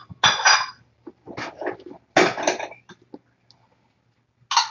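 A few sharp clinks and clatters of hard objects knocking together, some with a brief ring. The loudest comes about two and a half seconds in, and another near the end.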